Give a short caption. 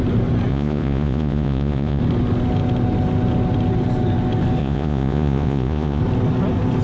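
Hovercraft engine running at a steady cruise, a loud, even drone with a constant hum, heard from inside the passenger cabin.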